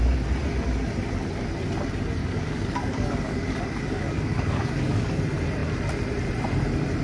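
Steady low rumble of motor vehicle engines running and idling in street traffic.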